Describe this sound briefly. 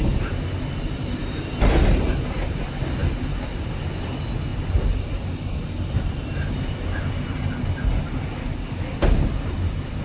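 Funicular cable car running downhill on its rails: a steady low rumble, broken by several sharp knocks from the wheels on the track at uneven intervals.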